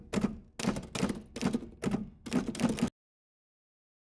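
Typewriter keys clacking in short, irregular clusters, stopping abruptly about three seconds in.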